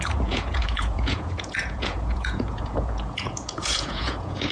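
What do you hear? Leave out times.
A person chewing strawberries close to the microphone: faint, irregular wet mouth clicks and smacks.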